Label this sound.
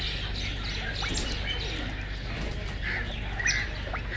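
bird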